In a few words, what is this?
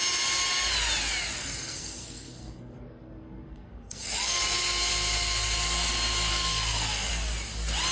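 electric motor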